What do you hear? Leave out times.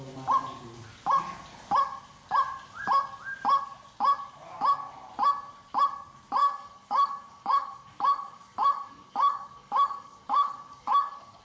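White-breasted waterhen call used as a lure.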